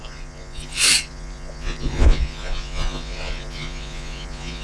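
Breath noises close to a desk microphone: a short hiss about half a second in and a sharp knock a little over one and a half seconds in, over a steady low electrical hum.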